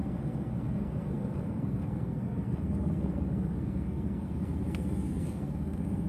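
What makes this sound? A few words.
pickup truck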